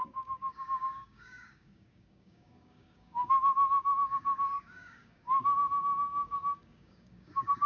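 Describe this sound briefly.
Whistling near one pitch: four long held notes.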